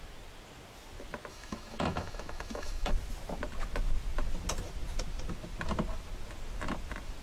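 Irregular clicks and knocks of a metal drawer slide and the wooden cabinet being handled as a drawer is fitted into place, with the loudest knock about one and a half seconds in.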